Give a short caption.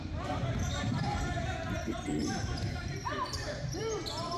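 Basketball bouncing on a hardwood gym floor during play, with shouting voices of players and spectators echoing in the hall.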